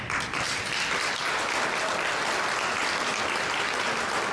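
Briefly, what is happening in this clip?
Audience applauding.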